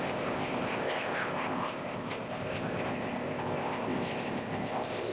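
Steam train passing at speed: a steady noise of the locomotive and its cars going by, loudest about a second in.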